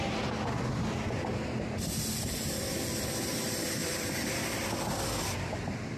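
Florida East Coast Railway freight train running by close, a steady rumble with wheels knocking over the rail joints. A high hissing noise comes in suddenly about one and a half seconds in and stops about three and a half seconds later.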